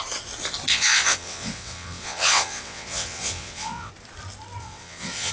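Thin black plastic wrapping crinkling and tearing as it is pulled off a broom handle, in a few short rustling bursts, the loudest about a second in.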